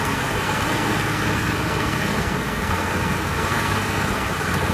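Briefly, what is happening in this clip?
Truck engine running steadily as the truck drives slowly, a low drone that swells and eases slightly.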